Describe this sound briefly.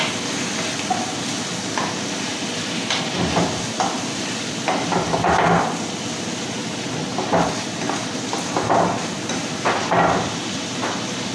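A spatula stirring and scraping food in a frying pan on a gas stove: irregular scrapes and knocks against the pan.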